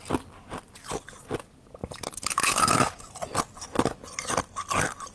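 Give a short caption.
Thin sheets of frozen ice being bitten, crunched and chewed, with crackling as shards are broken off and picked out of a silicone mould.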